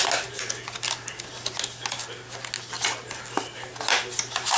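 Clear plastic lure packaging being handled and opened by hand: irregular crinkling crackles and clicks.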